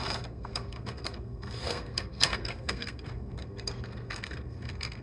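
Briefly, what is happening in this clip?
Light, irregular clicks and taps of an HO-scale Big Boy steam locomotive model and its tender being handled and set onto the rails by hand, the metal wheels clicking onto the track, over a faint low hum.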